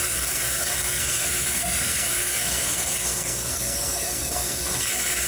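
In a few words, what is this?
faucet water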